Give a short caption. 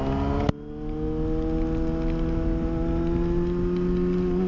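Yamaha FZ6 Fazer's 600 cc inline-four engine under way.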